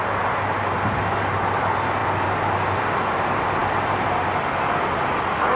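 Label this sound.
vehicle engine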